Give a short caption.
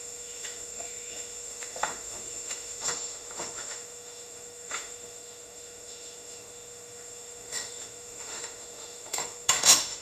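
Scattered clicks and light metallic clinks of small carburetor parts being handled and fitted back onto a lawn mower engine, with a few sharper knocks, over a steady high thin whine.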